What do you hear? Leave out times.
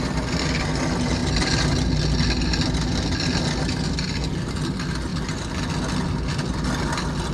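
Cable-car cabin running along its steel cables: a continuous mechanical rumble that swells a little and eases off now and then.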